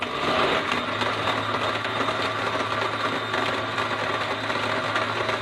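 Countertop electric blender switched on just after the start, its motor spinning up and then running steadily, blending ice cubes into mango and peach juice.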